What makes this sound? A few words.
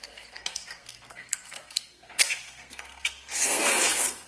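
noodle slurping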